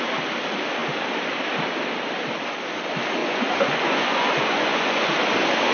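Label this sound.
ocean waves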